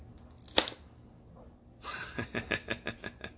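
A sharp crack about half a second in as the 3M 5200 bond between a plexiglass strip and a flexed piece of HDPE kayak plastic gives way. About a second later comes a quick run of crackling snaps as the rest of the adhesive bead pops free: the marine sealant has not bonded to the polyethylene.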